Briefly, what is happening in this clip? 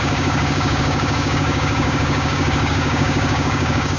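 Large band sawmill running steadily, its blade cutting lengthwise through a teak log, a loud continuous machine drone.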